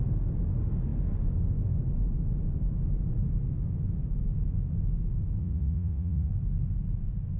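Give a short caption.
Honda Clarity accelerating from a start in Econ EV mode, heard from inside the cabin.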